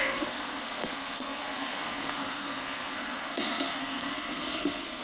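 Light scattered clicks and rustles of a cat shifting about inside a chest of drawers, over a steady faint hiss, with a brief high squeak just after the start.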